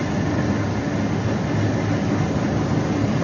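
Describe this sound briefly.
Industrial brush-roller potato washing machine running steadily: the even mechanical noise of its drive and rotating soft brush rollers, with potatoes tumbling over them.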